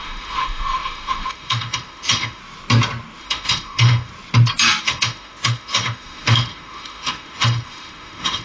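Hand wrenches working the nuts of a sway bar link bolt: irregular metallic clicks and clinks, about two a second, many with a dull knock under them. The loudest comes a little before halfway.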